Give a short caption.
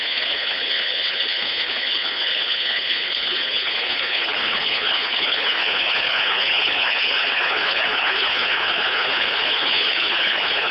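Handheld butane torch flame hissing steadily as it is played over a glazed ham to caramelize the sugar glaze.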